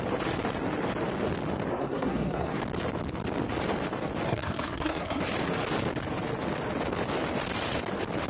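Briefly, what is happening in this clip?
Wind buffeting a phone's microphone: a loud, steady rushing noise, with a few brief bumps.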